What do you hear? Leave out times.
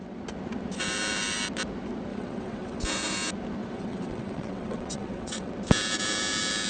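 TIG welding arc on aluminium.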